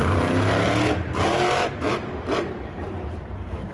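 Monster truck engine revving as the truck drives across a dirt arena, its pitch climbing over the first couple of seconds before the sound drops away quieter.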